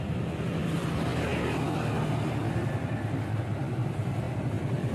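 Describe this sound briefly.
Street traffic: motorbike engines running.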